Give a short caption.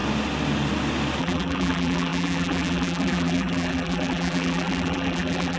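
Tractor engines running steadily under load while rear-mounted rotary tillers churn through flooded rice-paddy mud.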